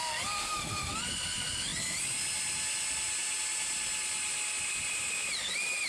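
Power drill driving a self-tapping screw into galvanized steel. The motor's whine climbs in steps over the first two seconds, holds steady, dips and wavers near the end, then cuts off.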